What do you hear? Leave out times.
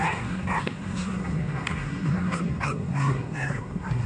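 Cavalier King Charles Spaniel puppies, five weeks old, giving short high yips and squeaks as they play, in two quick runs of calls, over a steady low hum.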